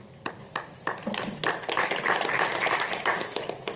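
Applause from a small audience: a few separate claps at first, building to steady clapping about a second in, then dying away near the end.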